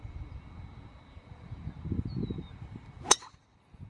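A golf driver striking a teed ball: one sharp crack about three seconds in, the loudest sound here, after a low rumble.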